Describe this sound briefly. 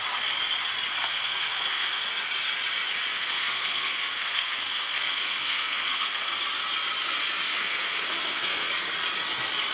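Electric model locomotives running along model railway track, giving a steady high whirring hiss with scattered faint clicks.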